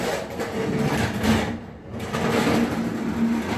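An engine running, its level dipping briefly about one and a half seconds in.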